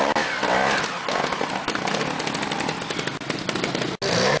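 Trials motorcycle engines revving in short bursts, with a rapid crackling, popping exhaust note, as the bikes climb a steep, muddy trail. The sound cuts out for an instant just after four seconds.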